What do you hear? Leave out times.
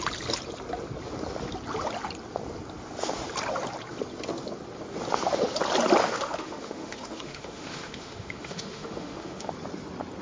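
Shallow stream water splashing and sloshing irregularly as someone wades and works a dip net through it.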